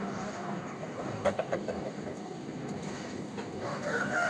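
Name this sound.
rooster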